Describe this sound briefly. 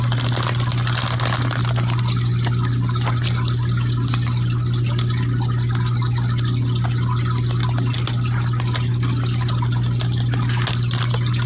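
Aquarium water trickling over a steady low hum.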